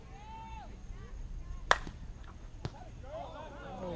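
Softball bat striking the ball once with a sharp crack, followed about a second later by a fainter knock. Players' voices call out around it.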